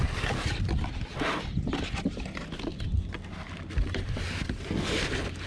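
Cardboard box being opened by hand: flaps pulled back, with cardboard rustling and scraping and a few light knocks.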